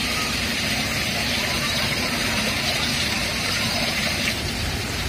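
Steady outdoor background noise, a faint even hum with no distinct events.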